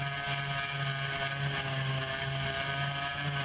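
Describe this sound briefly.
John Deere self-propelled forage harvester running under load as it chops grass, a steady engine hum under a high whine.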